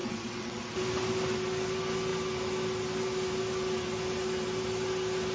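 Engine of a tracked Fiat 500 bulldozer conversion running at a steady speed as it crawls along, a steady hum that gets louder and slightly higher about half a second in.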